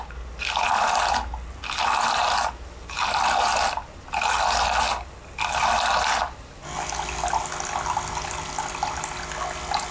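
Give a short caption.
OKKA Turkish coffee machine's pump filling the pot with water. After a short beep it runs steadily.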